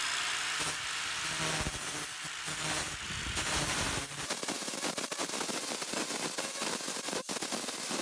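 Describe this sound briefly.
Angle grinder fitted with a wood-carving disc, grinding the bark and outer wood off a firewood log.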